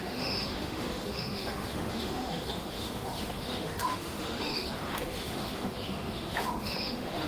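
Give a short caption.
Small birds chirping over and over in short, high, falling notes. One sharp click comes late on.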